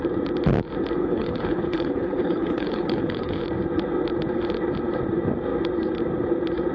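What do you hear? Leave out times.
Road bike riding noise: a steady hum and rush of tyres on asphalt and wind, picked up by a camera on the bike.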